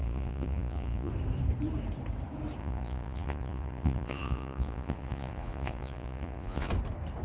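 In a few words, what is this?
stroller wheels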